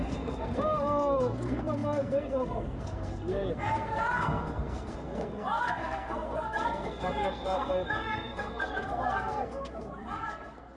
Calçadão de Londrina: Greve geral - Greve geral / General strike
Panorama sonoro: participantes de uma greve geral contra as reformas impostas pelo presidente Michel Temer discursavam com apoio de carros de som enquanto um grupo de manifestantes jogava capoeira em meio aos outros. Muitas pessoas participavam da manifestação com apitos e palavras de ordem. A passeata percorreu toda a extensão do Calçadão, atraindo atenção de pessoas que não participavam dela. O comércio aberto, fechou as portas durante a passagem dos grevistas.
Sound panorama: participants in a general strike against the reforms imposed by the Federal Government were speaking with the support of sound cars while a group of demonstrators played capoeira among the others. Many people participated in the demonstration with whistles and slogans. The march ran along the length of the Boardwalk, attracting attention from people who did not participate. The open trade, closed the doors during the passage of the strikers.
28 April 2017, 12:01